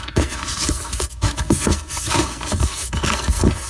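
Cardboard boxes and packaged firework tubes being handled and shifted: irregular rustling and scraping of cardboard with scattered sharp knocks, the loudest about two seconds in and again near the end.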